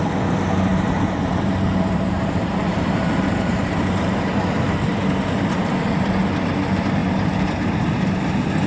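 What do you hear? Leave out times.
Kubota DC-70 Plus combine harvester's diesel engine running steadily under load while it cuts rice, a low hum with dense mechanical noise over it; the engine note shifts abruptly a few times.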